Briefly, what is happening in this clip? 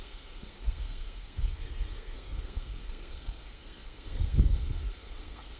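Gusty wind rumbling on the microphone in open air, with faint, indistinct voices.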